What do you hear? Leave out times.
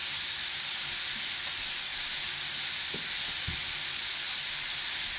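Cauliflower, carrot and greens sizzling in a hot nonstick frying pan, a steady, even hiss.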